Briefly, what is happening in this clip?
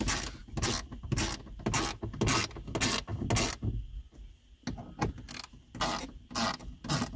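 Hand ratchet wrench driving in two fasteners.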